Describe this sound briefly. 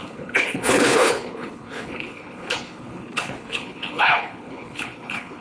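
Slurping of pho rice noodles and broth in several long noisy slurps.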